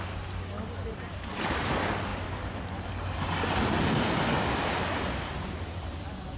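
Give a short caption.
Small waves breaking and washing up onto a sandy shore.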